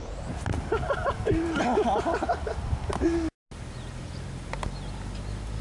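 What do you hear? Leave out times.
A body thumping down as a backflip lands in a sand pit.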